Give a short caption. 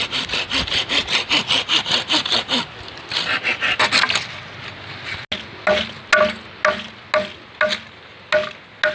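Small hand saw cutting through a wooden branch with rapid, even back-and-forth strokes.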